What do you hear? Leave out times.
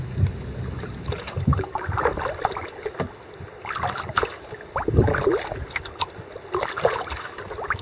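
Kayak paddling.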